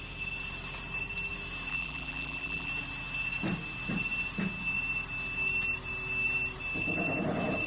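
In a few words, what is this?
crawler crane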